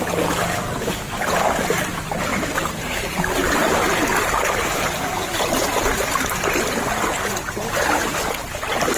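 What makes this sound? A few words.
rushing water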